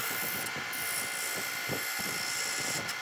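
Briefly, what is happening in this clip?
Wood lathe motor running steadily while a hand-held chisel cuts into the spinning wood: a continuous scraping hiss over the motor's hum, broken by irregular small ticks.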